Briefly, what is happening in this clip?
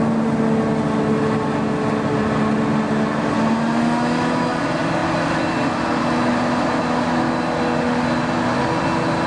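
Claas Jaguar 870 forage harvester running under load while chopping maize: a steady heavy engine drone with a high whine over it.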